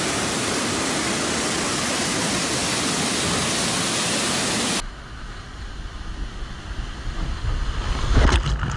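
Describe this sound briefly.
Whitewater river rapids rushing loudly and steadily.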